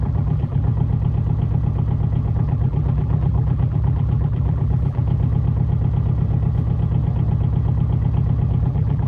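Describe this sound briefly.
Diesel engine of a grab dredger running steadily, its note shifting as the bucket digs mud and loads it into a hopper barge.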